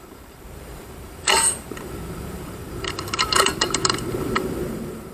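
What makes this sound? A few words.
air rifle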